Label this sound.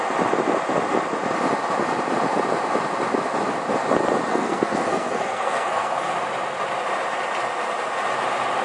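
bus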